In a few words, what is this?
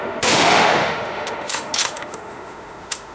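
rifle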